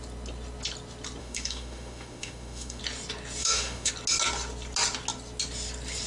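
Metal chopsticks and a spoon clinking and scraping against a stainless steel pan as noodles are scooped up. Light scattered clicks, then several louder sharp clinks about three and a half to five seconds in.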